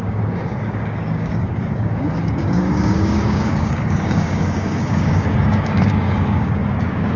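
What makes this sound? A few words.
electric bike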